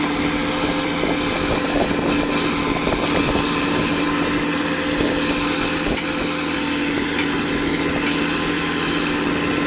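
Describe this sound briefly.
Farm tractor's diesel engine running steadily under load as it pulls a rear-mounted cable-laying plough through the ground: a constant engine drone.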